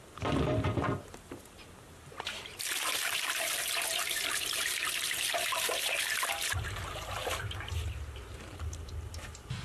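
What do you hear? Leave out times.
Water splashing in a steel basin as vegetables are washed by hand, with scattered knocks and splashes.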